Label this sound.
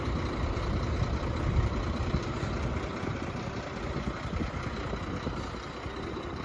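truck engine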